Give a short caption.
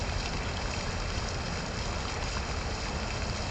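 Fountain water splashing steadily into its basin, from a jet arcing out of a frog statue and water spilling from a raised stone bowl, with a low rumble underneath.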